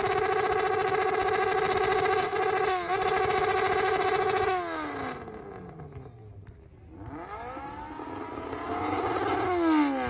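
Motorcycle engine held at steady high revs with one brief dip. About five seconds in the revs sag and fall away until it nearly dies, then climb back and rise to a sharp throttle blip near the end. Thick smoke pours off the bike as it is thrashed: an engine being run to destruction.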